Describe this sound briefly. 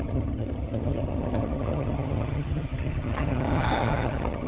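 Wind buffeting the microphone over a low rumble.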